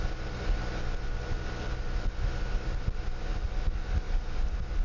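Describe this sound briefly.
Hitachi air-conditioner outdoor unit running loud: a steady hum from the compressor and fan with a fast, continuous rattling clatter. The uploader takes the noise for a fault in the unit.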